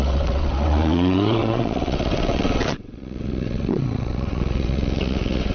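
Vehicles pulling away from a stop: a sports-car and motorcycle engine note rises in pitch over about two seconds as the Audi R8 and the KTM 690 supermoto set off, over a steady pulsing engine. A sharp knock comes about two and a half seconds in.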